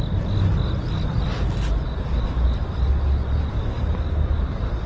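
Steady low rumble of city street traffic. A run of short, evenly repeated high chirps, about three a second, fades out about two seconds in, and a brief hiss comes near the same point.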